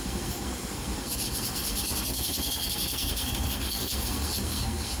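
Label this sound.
paintbrush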